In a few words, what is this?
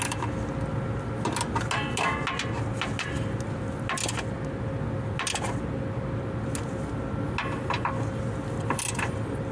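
ratchet wrench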